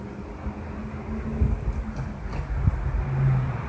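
A road vehicle's engine runs at a low, steady hum on the street. It grows louder in the second half.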